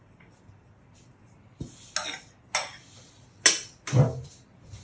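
Metal spoon clinking and scraping against a ceramic bowl as fried rice is scooped out: about five short clinks from about two seconds in, the heaviest near the end.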